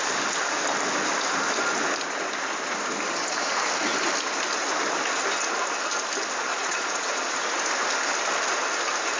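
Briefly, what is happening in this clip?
Steady rain of a thunderstorm: a dense, even hiss with many individual drops ticking on hard surfaces, no thunder.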